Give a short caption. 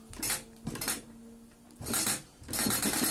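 Wilesco D18 toy stationary steam engine being started from a hand on its controls at 1.5 bar: a few short spurts of steam as it turns over.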